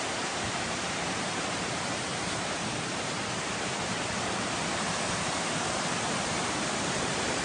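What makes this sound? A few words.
creek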